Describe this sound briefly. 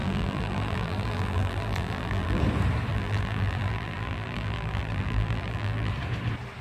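Model passenger train running past on its track: the Fepasa V8 model locomotive's electric motor hums while the wheels patter rapidly over the rails.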